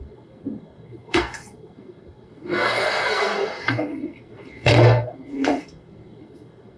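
A take-down recurve bow's limb being slid out of the riser's limb pocket: a sharp knock, a scraping slide lasting about a second, then a loud thump and a lighter knock as the riser is handled and set down on the table.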